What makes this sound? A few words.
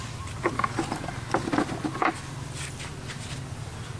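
firewood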